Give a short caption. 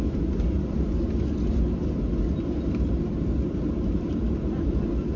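Steady low rumble inside the cabin of a Boeing 737-800 taxiing after landing, from the idling engines and the wheels rolling on the taxiway.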